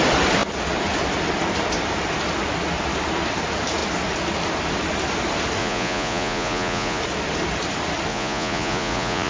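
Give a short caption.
Heavy, steady hurricane rain from Hurricane Irma, a dense, even hiss. It swells slightly.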